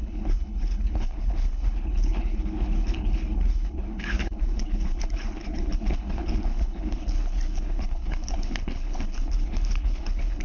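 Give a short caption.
Steady low rumble of a moving vehicle, engine and road noise with no break.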